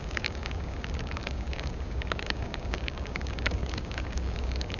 Lithuania, Utena, rain under the leaves
microphones placed under the fallen leaves of maple tree...and rain begins
4 November 2012